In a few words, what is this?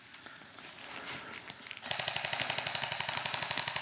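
airsoft gun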